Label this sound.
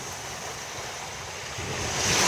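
outboard motor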